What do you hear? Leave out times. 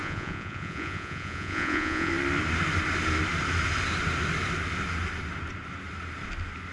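Motocross bike engine heard from on board while riding a dirt track, revving up and down through the gears.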